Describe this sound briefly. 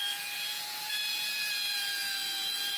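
Dongcheng electric plunge router cutting into a solid wood block: a steady high motor whine over the rasp of the bit in the wood, its pitch sagging slightly now and then as the bit takes load.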